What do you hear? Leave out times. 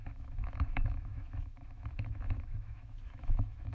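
Muffled rumbling and knocking through a head-mounted GoPro's housing as the wearer drops again and again to the dirt doing burpees, the loudness rising and falling with each rep.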